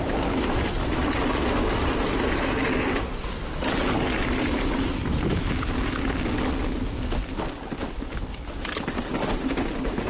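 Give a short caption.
Canyon Torque:ON electric mountain bike descending a dirt trail: tyres rolling over dirt and rocks and the bike rattling over bumps, with wind rushing over the camera's microphone.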